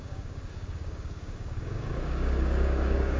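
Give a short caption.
Road traffic with a steady low engine rumble, heard while moving through a busy street.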